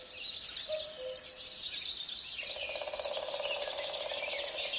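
Woodland birdsong chorus: many quick, high, downward-sweeping chirps overlapping throughout. About halfway through, a lower, fast buzzing trill joins in and holds steady.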